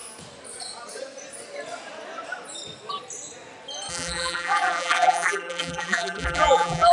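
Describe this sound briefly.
Basketball game sounds in a gymnasium: a ball being dribbled on the hardwood floor, shoe squeaks and crowd voices echoing in the hall.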